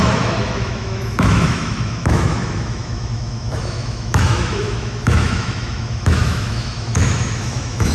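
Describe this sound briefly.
A basketball bouncing on a court.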